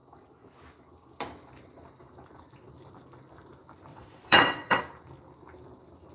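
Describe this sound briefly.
Wooden spoon stirring and knocking in an aluminium soup pot.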